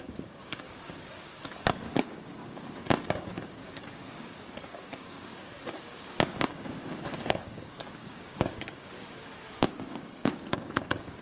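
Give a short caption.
Pains display firework shells bursting overhead.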